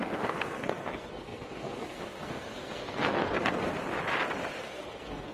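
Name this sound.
skiing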